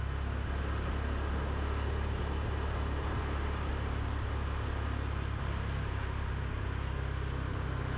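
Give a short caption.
Motorbike ridden at a steady pace along a street: the engine runs evenly, with a continuous low rumble and road noise and no change in speed or revs.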